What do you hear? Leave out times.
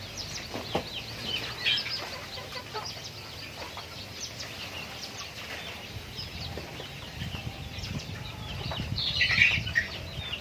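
Chickens clucking and making short chirping calls while feeding at a bamboo trough.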